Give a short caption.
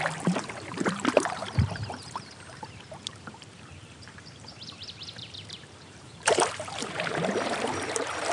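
Kayak paddle strokes, with blades dipping and pulling through lake water and water splashing and dripping off them in an irregular rhythm.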